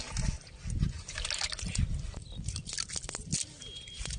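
Hands working a wet fishing net and fish in shallow mud, close to the microphone: irregular crackles and clicks with a few soft low thumps.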